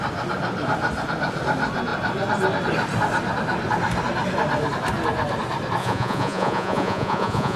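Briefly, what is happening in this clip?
OO gauge model train running along the layout with a steady fast rattle, over the indistinct chatter of an exhibition-hall crowd.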